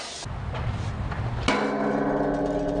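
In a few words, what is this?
plasma cutter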